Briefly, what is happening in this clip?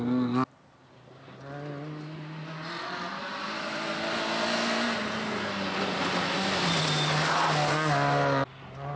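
Renault Clio R3 rally car's four-cylinder engine revving hard, its pitch falling and climbing again and again as the car lifts, brakes and accelerates through corners, with a hiss of tyres on loose gravel.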